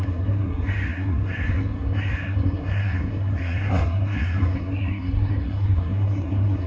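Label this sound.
bird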